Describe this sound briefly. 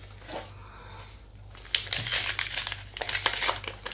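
Foil booster pack wrapper crinkling as it is handled and opened.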